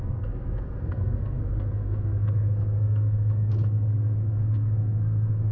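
Inside a truck cab, the diesel engine runs with a steady low hum that grows louder about one and a half seconds in. Over it, a regular light ticking about three times a second, the turn-signal indicator.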